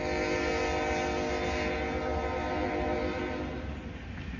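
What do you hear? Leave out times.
A freight locomotive's air horn sounds a chord.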